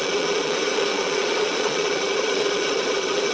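Vertical milling machine running with a disc cutter cutting into a part as the rotary table slowly turns it: a steady machine hum with one strong mid tone over hiss.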